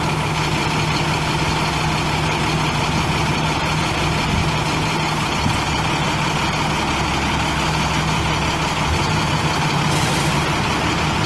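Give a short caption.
International MaxxForce 10 inline-six turbo diesel of a bucket truck running steadily.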